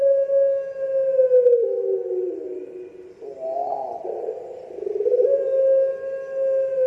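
Puter pelung dove (a Javanese breed of Barbary dove) calling: two long, drawn-out coos, each a steady held note that slides down at its end, with a short rising-and-falling note between them.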